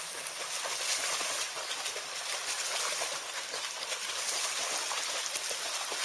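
Children's flutter kicks splashing in a swimming pool as they kick along on kickboards: a steady, continuous churning and spattering of water.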